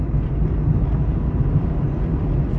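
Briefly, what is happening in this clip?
Steady low rumble of a car's engine and tyres on the road, heard from inside the cabin.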